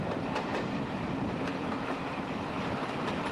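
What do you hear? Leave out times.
Class 37 diesel locomotive's English Electric V12 engine working hard at the head of the train, a steady loud note heard from an open carriage window, with the carriage wheels clicking over the rail joints.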